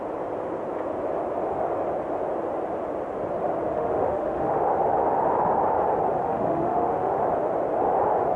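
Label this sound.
sound effect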